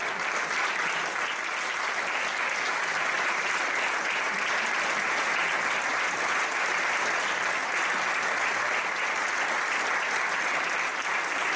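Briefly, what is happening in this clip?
Audience applauding, steady and unbroken.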